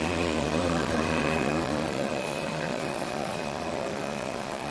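Steady machine hum of greenhouse ventilation fans, a low drone with a thin high whine over a broad rush of air.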